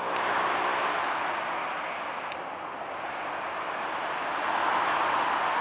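ALCo RSD16 diesel-electric locomotive approaching slowly, its V16 diesel engine running under a steady noisy din that swells about a second in and again near the end. A couple of sharp metallic clicks.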